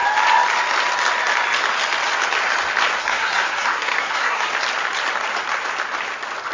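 Audience applause filling a hall, many hands clapping at once, with a long whoop rising in pitch at the start; the clapping thins and fades near the end.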